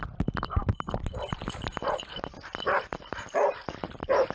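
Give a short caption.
Hunting hounds barking repeatedly over rustling and scraping through undergrowth as the dogs run.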